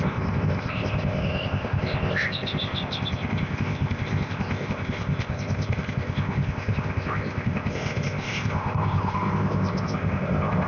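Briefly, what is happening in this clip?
8 hp single-cylinder diesel pump-set engine running steadily, a rapid low thudding beat, while small birds chirp now and then.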